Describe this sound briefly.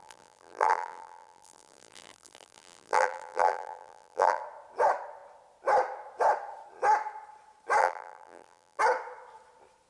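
Hunting dog barking in repeated bouts of two to four barks with short pauses between, baying at a sable it has treed.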